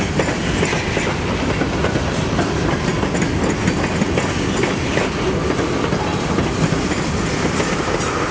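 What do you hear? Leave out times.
Freight train's covered hoppers and tank cars rolling past close by, a loud steady rolling noise of steel wheels on rail with scattered clicks.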